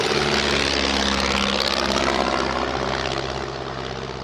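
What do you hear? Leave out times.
Several de Havilland Tiger Moth biplanes' four-cylinder Gipsy Major engines and propellers flying low past one after another.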